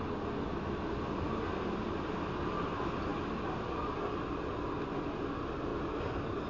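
Santiago Metro NS-2004 rubber-tyred train running, heard from the driver's cab as a steady rumble and hiss of the moving train. A faint high whine comes in near the end as the train enters a tunnel.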